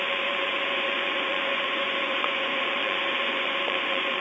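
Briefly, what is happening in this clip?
Steady hiss of an open air-to-ground radio voice channel with no one talking, with a faint steady hum in two pitches.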